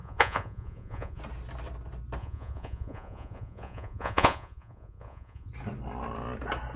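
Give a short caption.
A plastic projector housing being handled and its cover clips snapped into place. Scattered clicks and knocks of plastic on plastic, with a few sharper snaps, over a steady low hum.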